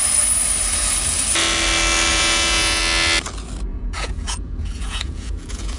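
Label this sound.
chisel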